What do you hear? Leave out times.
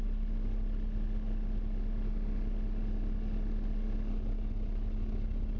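Cab-interior noise of a truck running on Rockwell 2.5-ton axles.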